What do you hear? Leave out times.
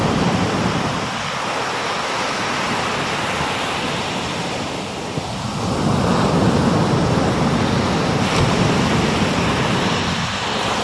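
Atlantic Ocean surf breaking on a sandy beach: a steady rushing wash of waves that eases off briefly a few times between breakers.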